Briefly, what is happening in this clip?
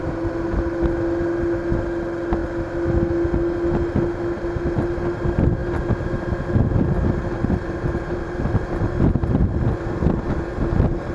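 Cruiser motorcycle engine running steadily at road speed, with wind buffeting the microphone.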